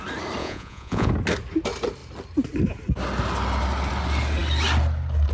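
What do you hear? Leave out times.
A run of sharp knocks and clatters, like an RC truck hitting and bouncing over hard ground.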